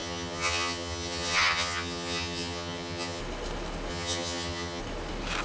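Pages of a large picture book being turned: a few short paper rustles, the loudest a sharp crackle a little under one and a half seconds in.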